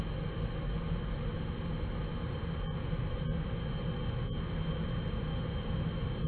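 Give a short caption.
Swiwin 170B model jet turbine running, a steady high whine over heavy rushing airflow, heard from a camera on board the RC jet.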